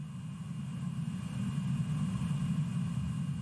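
A steady low rumble of background noise, slowly growing louder, with a word of speech just before the end.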